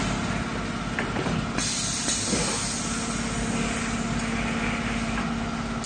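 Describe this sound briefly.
CNC glass protective film laminating machine running with a steady hum and hiss.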